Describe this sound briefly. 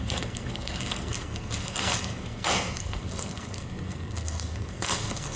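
Plastic packaging film and bags crinkling and rustling as they are pulled off, with scattered taps and knocks from the pegboard panels and their cardboard box being handled.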